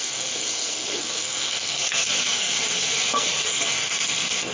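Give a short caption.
A wooden spatula stirs and scrapes a thick jaggery-and-chhena sandesh mixture around a hot pan, over a steady sizzle; the mixture is cooked down and ready to set.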